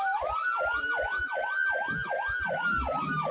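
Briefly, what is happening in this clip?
Emergency responder vehicle's siren wailing.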